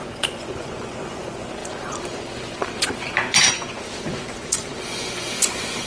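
Scattered sharp clinks and knocks of kitchen utensils and cookware, the loudest a quick cluster about three and a half seconds in.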